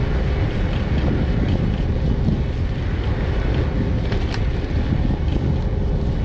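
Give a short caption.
Wind rumbling steadily on a GoPro Hero 8's microphone during an e-bike ride, with faint steady tones above it and occasional small clicks and rattles.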